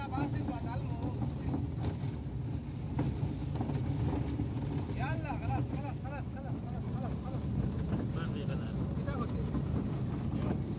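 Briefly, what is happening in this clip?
Steady low rumble of a moving vehicle's engine and road noise, heard from inside the vehicle, with brief snatches of voices several times.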